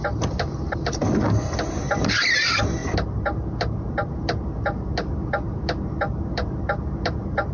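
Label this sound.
truck cab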